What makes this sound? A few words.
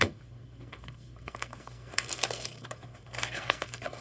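card pack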